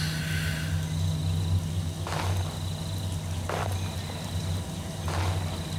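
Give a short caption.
Eerie film ambience.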